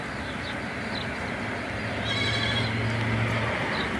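Bichon Frise puppy whining, one high-pitched cry lasting about a second and a half just past the middle, with faint short cries before it, over a low steady hum.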